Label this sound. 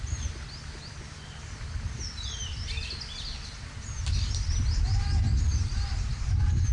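birds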